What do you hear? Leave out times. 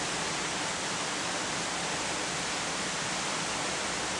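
Loud, steady rushing noise like falling water, even throughout.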